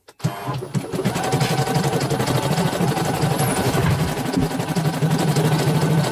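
CNY computerized embroidery machine starts stitching about half a second in, then runs on with a steady, rapid rattle of needle strokes as the hoop carriage moves the fabric.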